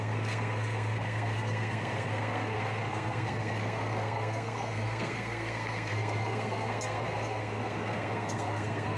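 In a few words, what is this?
construction machinery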